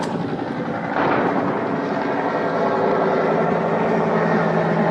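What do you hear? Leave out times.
Helicopter flying overhead, its engine and rotors making a steady drone.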